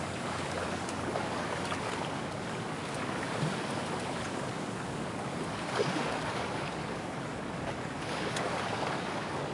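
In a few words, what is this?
lapping water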